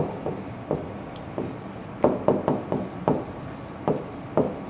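A pen writing on an interactive touchscreen board: an irregular string of short, faint taps and light scratches as handwriting strokes are made.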